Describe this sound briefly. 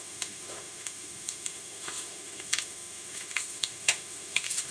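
Mustard seeds popping in hot oil in an aluminium kadhai.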